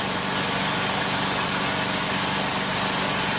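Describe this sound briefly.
Bucket truck's engine idling steadily, an even hum with a hiss over it and no change in speed.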